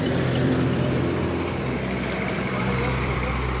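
Pickup trucks driving slowly past close by: a steady engine hum with road noise, and a deeper rumble that builds about halfway through as a second truck comes near.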